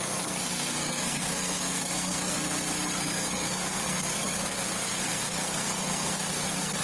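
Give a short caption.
Range Road RR5022a portable bandsaw mill running steadily, its engine driving the band blade through a log lengthwise.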